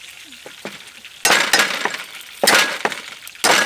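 Cleaver chopping down onto a thick round wooden chopping block, three loud sharp chops about a second apart, cutting soaked red chilies.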